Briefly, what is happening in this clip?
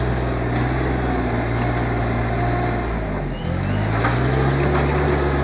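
Rural King RK24 subcompact tractor's diesel engine running steadily under load as the loader works a log pile.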